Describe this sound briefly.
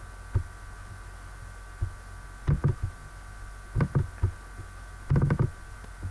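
Laptop keyboard keys pressed one at a time and in quick pairs.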